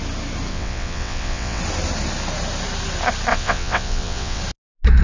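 Land Rover Defender driving slowly through muddy puddles, heard as a steady rushing noise, with four short high-pitched calls about three seconds in. Near the end the sound cuts out briefly and a much louder engine running takes over.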